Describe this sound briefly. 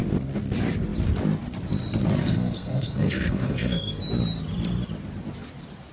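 Hummingbirds squeaking with rapid, high-pitched chips as they chase each other around a feeder, over the low whirring buzz of their wings.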